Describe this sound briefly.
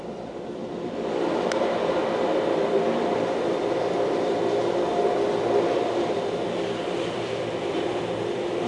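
Wengernalpbahn electric rack-railway train running, a steady noise with several held humming tones.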